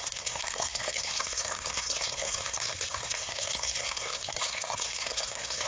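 Water running from a chrome bathroom tap into a sink basin: a steady, splashing stream.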